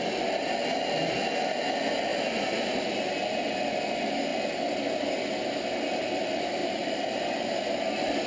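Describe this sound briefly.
Wet/dry shop vacuum running steadily, its floor nozzle being drawn over a cat's fur.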